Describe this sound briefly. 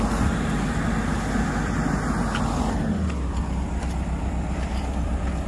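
JCB 145 tracked excavator's diesel engine running steadily.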